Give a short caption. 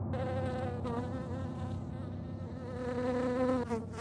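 Wasp buzzing in flight.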